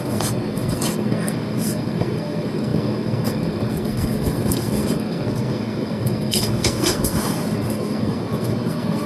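Table knife and fork cutting food on a ceramic plate: faint scraping, with a few sharp clinks of metal on the plate, the loudest about six and a half seconds in.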